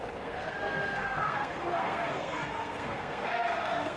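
Several people's voices talking and calling out at once over a steady background hubbub, none of it clear as single speech.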